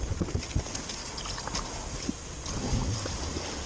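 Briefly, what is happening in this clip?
Handling noises as a plastic antifreeze jug and a bucket are moved about in the engine bay: a few sharp knocks.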